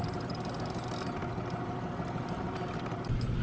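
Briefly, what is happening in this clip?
Boat engine running steadily at idle, a constant hum with a few steady tones.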